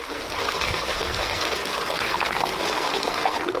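Rocky stream flowing steadily over stones, fading in over the first half second.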